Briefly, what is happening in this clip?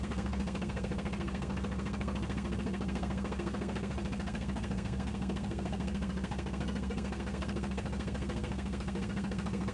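Small wooden fishing boat's engine running steadily under way, loud and unchanging, a constant low drone with no change in speed.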